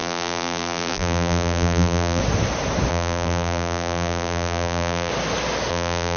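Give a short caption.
Steady rushing of a flood-swollen river, fast water churning into white water after heavy storm rain.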